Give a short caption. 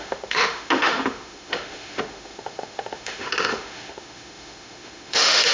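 Flathead screwdriver prying and scraping around the edge of a truck's plastic side-mirror cap, giving irregular clicks, scrapes and snaps as the cap's retaining clips pop loose.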